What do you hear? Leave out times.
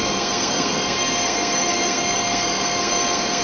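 Steady electrical hum of an idle CNC machine and its control, with a few constant high-pitched tones and no change throughout.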